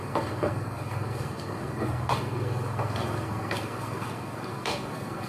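Wooden spoon stirring stew in a metal pot, knocking against the pot a few times in sharp clicks, the loudest about halfway through and near the end, over a steady low hum.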